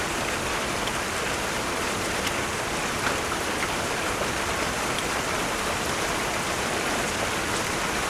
Rainstorm, Armstrong Ave
Rainstorm heard through the window - Armstrong Ave, Heaton, Newcastle-Upon-Tyne, UK